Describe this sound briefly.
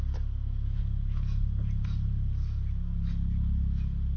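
Fishing boat on the water: a steady low hum with faint scattered ticks of rods and reels being worked.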